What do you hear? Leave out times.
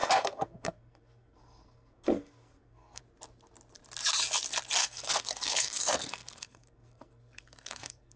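Plastic shrink-wrap and a foil trading-card pack being torn and crinkled by hand, in short bursts with pauses between them.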